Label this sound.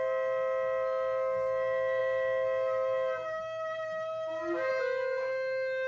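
shofar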